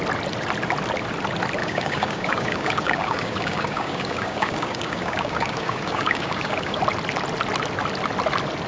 種瓜坑溪, 埔里鎮 Nantou County, Taiwan - the river
Brook, In the river
Zoom H2n MS+XY
19 April, ~16:00